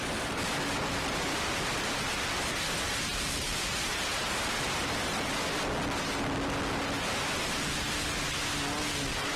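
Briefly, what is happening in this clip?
Control-line model airplane's motor running at full power, heard from a camera on the fuselage, with a steady buzzing note under heavy wind rush; loud throughout.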